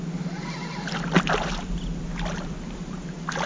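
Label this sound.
fish splashing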